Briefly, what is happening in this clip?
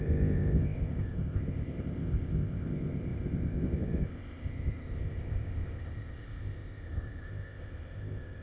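Honda CRF250 Rally's single-cylinder engine running as the motorcycle rides along a sealed road, under a heavy, fluctuating low rush of wind and road noise.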